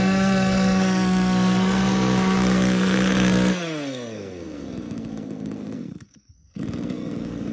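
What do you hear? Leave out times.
Mitsubishi TB24 24cc two-stroke brush cutter engine revved to full throttle and held there.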